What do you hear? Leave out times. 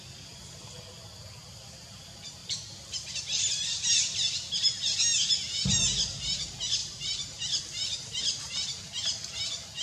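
Baby macaque squealing.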